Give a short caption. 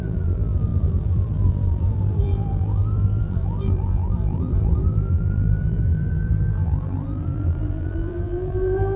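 A siren wailing.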